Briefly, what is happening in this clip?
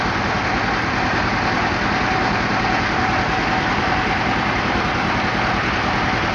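Stationary engine driving a band sawmill, running steadily.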